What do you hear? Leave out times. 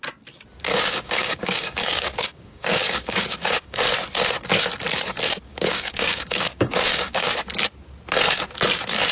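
Hands squeezing, poking and pressing slime, making sharp clicking pops as trapped air squelches out. The pops come sparsely for most of the stretch.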